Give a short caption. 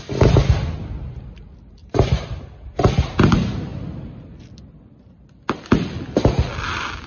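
Aerial firework shells fired from mortar racks close by.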